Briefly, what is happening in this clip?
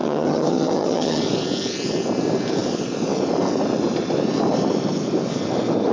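RC model airplane's motor and propeller buzzing as it flies past.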